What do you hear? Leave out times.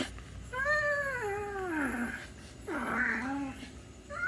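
A run of long, drawn-out meows.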